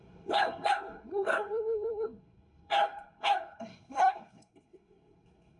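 Small dog barking back at its owner: two sharp barks, a drawn-out wavering whine, then three more barks, the last the loudest.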